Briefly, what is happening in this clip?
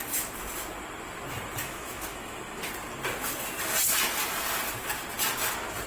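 Rustling and light knocks of a plastic RC concrete mixer truck being handled in its foam packaging tray.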